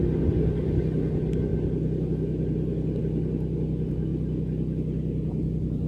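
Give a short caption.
Kubota B1161 compact tractor's engine running at a steady speed, a low, even drone that holds level throughout.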